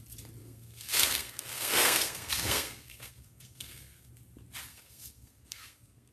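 Footsteps and leaf rustling as someone walks among banana plants. A cluster of loud rustling bursts comes between about one and three seconds in, followed by a few fainter ones, over a low hum.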